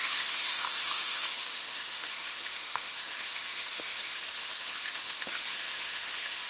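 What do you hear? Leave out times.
Flour-coated chicken pieces deep-frying in hot oil.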